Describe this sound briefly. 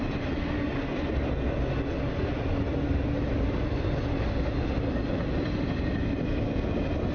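Intermodal freight train's cars rolling past close by, carrying trailers and double-stacked containers: steady noise of steel wheels running on the rails, at an even level throughout.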